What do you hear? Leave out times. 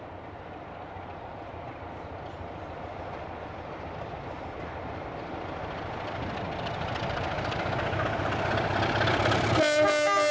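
BR Class 33 'Crompton' diesel locomotive approaching and passing under power, its Sulzer eight-cylinder engine growing steadily louder.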